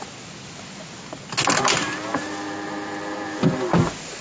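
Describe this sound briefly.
Citroën electric door-mirror motor running: a click.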